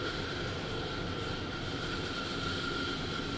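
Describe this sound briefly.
Steady machine drone with a thin, high whine in it.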